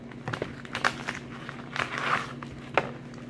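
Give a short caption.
Packaging crinkling and rustling in irregular bursts as it is handled and opened, over a steady low hum.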